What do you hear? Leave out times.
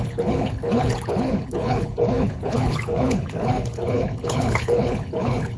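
Brastemp Baby Mondial top-loading washing machine agitating its load in water during the rinse: a rhythmic sloshing and churning from the agitator.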